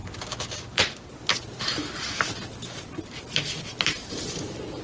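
A sheet of paper being folded and pressed flat by hand on a tabletop: soft rustling with a few sharp crackles and taps, the loudest about a second in and two more near the end.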